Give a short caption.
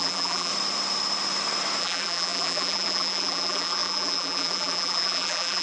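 YFML920 semi-automatic roll laminator running.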